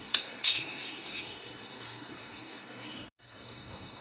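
A spoon clinking twice in quick succession, sharp and loud, followed by a few lighter taps. A brief dropout near the end is followed by a steady hiss.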